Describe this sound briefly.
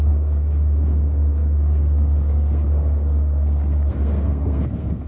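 City bus engine drone and road noise heard from inside the passenger cabin, steady and low.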